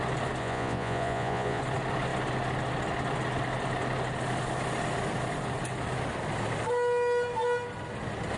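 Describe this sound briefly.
Diesel locomotive's engine running as it approaches slowly.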